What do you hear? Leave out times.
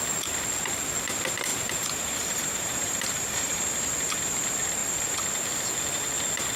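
A steady high-pitched insect drone with scattered sharp clicks and crunches of someone eating.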